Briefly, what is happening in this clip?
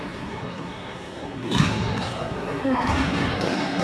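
Basketball bouncing with sharp knocks on a hardwood gym floor in an echoing gym, over the chatter of a crowd.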